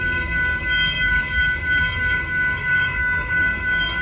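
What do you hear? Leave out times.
Grade-crossing warning bell ringing steadily over the low rumble and rhythmic clatter of a Union Pacific autorack freight train rolling past.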